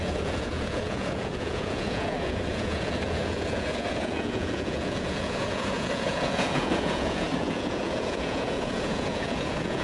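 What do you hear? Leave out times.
Freight cars of a long CSX train rolling past at speed: steady rolling noise of steel wheels on rail.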